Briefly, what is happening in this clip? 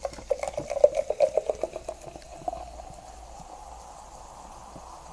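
Coca-Cola poured from a plastic bottle into a glass mason jar.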